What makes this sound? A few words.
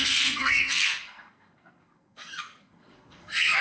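cockatiel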